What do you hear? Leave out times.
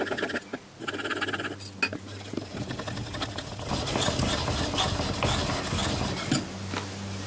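Steel plane iron scraped back and forth on a wet sharpening stone.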